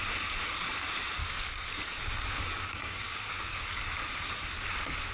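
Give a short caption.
Kayak paddling down a fast, shallow river.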